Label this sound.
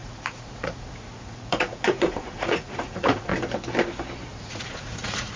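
handling objects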